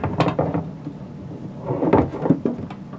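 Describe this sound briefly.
Handling noise from a pop-up chicken toy box: a run of clicks and knocks as its lid is pushed shut over the chicken.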